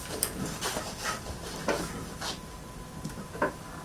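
A handful of faint, light clicks and taps of handling, spaced irregularly, as an electric guitar is settled on the lap and a hand works at the desk equipment.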